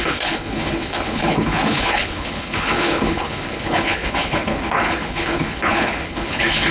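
Paper being creased by hand on a tabletop: soft, scattered rustles and rubs from the fold, with a few sharper crinkles.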